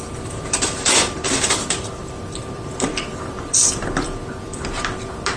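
Irregular light clicks and short scrapes of a plastic fork against a plastic takeout container while picking up chopped salad.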